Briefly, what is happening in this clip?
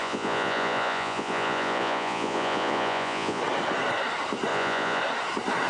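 Electric commuter trains passing at high speed with wheels clattering.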